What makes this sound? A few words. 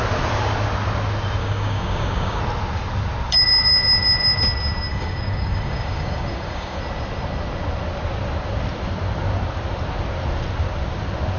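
bicycle bell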